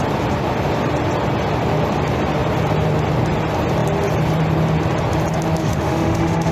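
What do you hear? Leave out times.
City bus heard from inside the passenger cabin while driving: the engine and drivetrain hum steadily over road noise.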